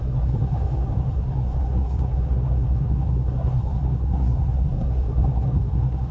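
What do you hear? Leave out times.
A fishing boat's motor running steadily, a low, even hum, with scattered light clicks over it.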